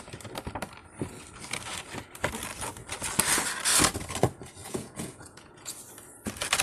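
Packaging being handled: a cardboard toy box opened and a clear plastic blister tray of die-cast toy cars slid out, with crinkling plastic, cardboard scraping and irregular small clicks. A short, sharper and louder crackle comes near the end.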